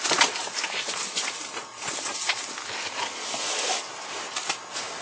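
Irregular rustling and scraping with scattered clicks over a steady hiss, the sound of close handling of gear or the freshly caught burbot.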